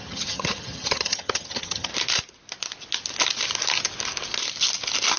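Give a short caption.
A trading-card pack's wrapper being torn open and crinkled by hand, in irregular bursts of crackling.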